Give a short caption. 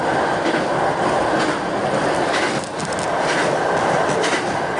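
Train running over a steel truss bridge, heard inside the front car: a loud, steady rumble with wheel clicks over rail joints.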